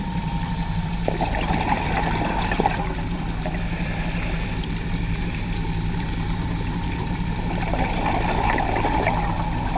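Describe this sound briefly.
Underwater sound through a camera housing: a steady low hum.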